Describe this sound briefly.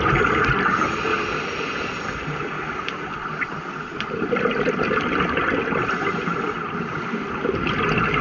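Scuba diver breathing underwater through a regulator.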